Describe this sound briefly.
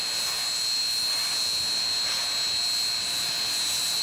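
Union Pacific 844 steam locomotive standing with steam up: a steady hiss of escaping steam with a high, steady whine over it.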